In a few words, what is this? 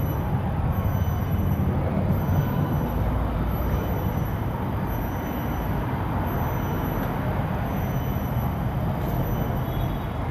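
traffic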